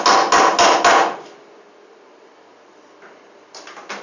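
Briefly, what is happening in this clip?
Hammer driving a cable staple into wooden pole-barn framing.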